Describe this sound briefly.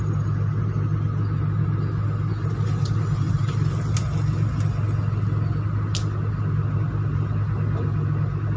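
Long-arm excavator's diesel engine running, heard from inside the cab.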